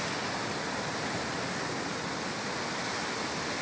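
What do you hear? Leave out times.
Gentle Black Sea waves breaking and washing over a rocky sand beach.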